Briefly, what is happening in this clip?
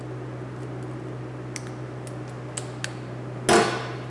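Steady hum from a Miller MIG welding machine, with metal clanks and clicks as wire is handled at its feed rolls.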